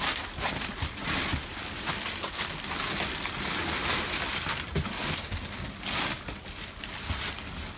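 Clear plastic bag crinkling and rustling in quick, irregular handfuls as it is pulled off a rolled, compressed mattress, loudest at the very start.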